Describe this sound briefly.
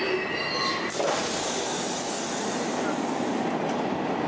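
Moscow Metro subway train coming to a stop.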